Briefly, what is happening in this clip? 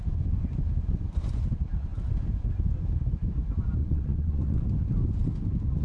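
Inside a moving city bus: a loud, steady, deep rumble of engine and tyres on the road.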